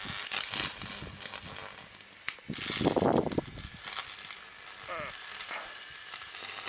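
Crackling and sizzling of mains current arcing from a can of salt water into the earth floor, over a faint electrical hum. The arcing flares louder for about a second around three seconds in.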